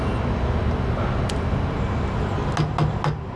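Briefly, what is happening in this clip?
Tapping on the powered-up circuit board of a 1992 Sanyo 19-inch CRT TV to provoke an intermittent fault such as a bad solder joint and see whether the set shuts down. A few light taps come first.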